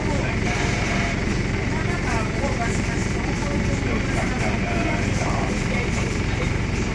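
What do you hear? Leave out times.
Interior sound of a Wright StreetLite single-decker bus: its diesel engine runs at idle while the bus stands.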